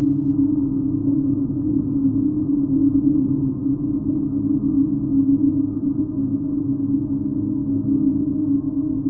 Jūrmala, Latvia, chimneys drone
geophone on the root of metallic chimney
Vidzeme, Latvija, 22 July 2020, ~18:00